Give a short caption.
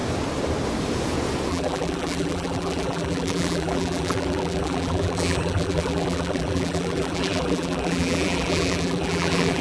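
Steady rushing noise of a river in flood, with wind on the microphone.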